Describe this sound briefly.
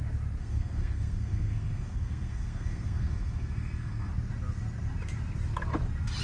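Off-road vehicle engine running steadily with a low drone.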